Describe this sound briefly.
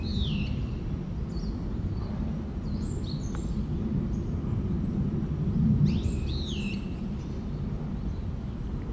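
Wild bird calls over a steady low outdoor rumble: a few short, high, downward-sliding calls and chirps.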